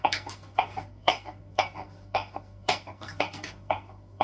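Kitchen knife dicing crab sticks on a wooden cutting board: a run of short, sharp taps, about three or four a second.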